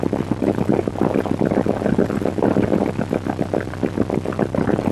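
Helicopter heard from inside its doors-off cabin while climbing out after takeoff: a rapid, even chop of the rotor blades over a steady engine hum, with wind rushing through the open doors.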